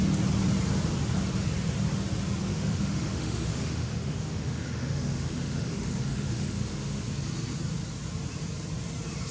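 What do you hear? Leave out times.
Steady low rumbling background noise.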